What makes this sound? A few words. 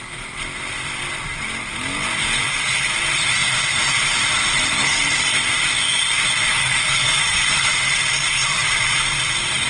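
dirt bike engine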